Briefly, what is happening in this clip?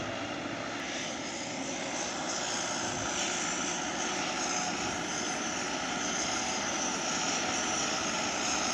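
Tracked farm tractor's diesel engine running steadily under load as it pulls a rear puddling implement through a flooded rice paddy's mud and water.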